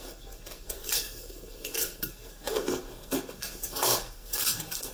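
Cardboard product box being handled and opened by hand: irregular scrapes, rustles and taps on cardboard, with the sharpest knock about four seconds in.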